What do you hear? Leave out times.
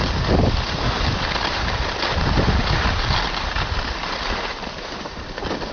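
Wind buffeting the microphone of a camera worn by a skier going downhill, over the hiss and scrape of skis on groomed packed snow, swelling with the turns.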